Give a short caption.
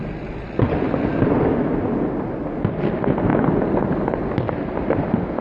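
Aerial firework shells bursting in a display: many sharp bangs over continuous crackling.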